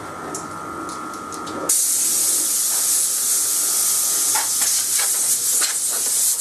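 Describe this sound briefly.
Compressed air hissing steadily from a blow gun on a coiled hose fed by a homemade compressor built from an air-conditioner compressor.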